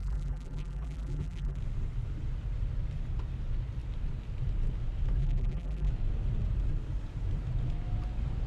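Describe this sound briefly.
Car driving on a wet road in rain, heard inside the cabin: a steady low rumble of tyres and road with a hiss of rain and spray.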